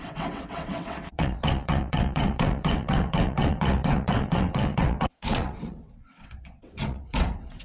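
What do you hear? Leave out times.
Hand tools cutting an arrow rest into a red oak bow handle held in a vise.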